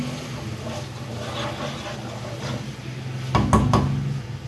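A spoon stirring watery curry in a metal pan, then two sharp knocks about three and a half seconds in as the spoon strikes the pan, over a steady low hum.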